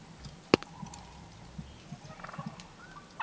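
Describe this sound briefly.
Wild turkeys gobbling faintly, a string of short rattling gobbles spread through.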